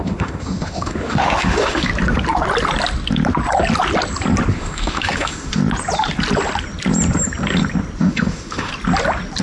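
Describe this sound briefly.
Paddle strokes in calm lake water alongside a packraft: repeated dips and splashes with dripping and gurgling, steady throughout.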